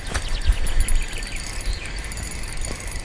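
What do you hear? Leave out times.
Spinning fishing reel clicking rapidly as it is wound in, bringing a hooked chub to the bank.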